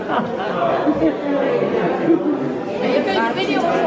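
Several people talking at once: indistinct overlapping chatter.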